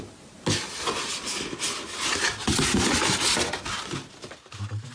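Stiff recycled cardboard of a flat-pack folding box being bent and handled: two sharp clicks in the first second, then about three seconds of rustling and scraping as the panels are folded.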